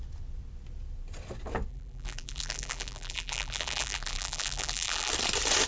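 Foil trading-card pack wrapper crinkling as it is torn open by hand. The crackling starts about two seconds in and grows louder toward the end.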